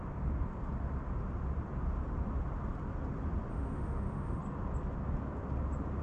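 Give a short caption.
Outdoor ambience: a steady low rumble.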